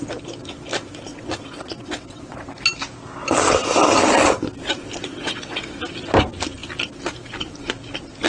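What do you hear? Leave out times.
Close-miked eating of spicy stir-fried squid with udon noodles.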